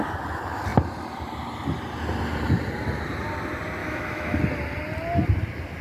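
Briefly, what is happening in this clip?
Fireworks display.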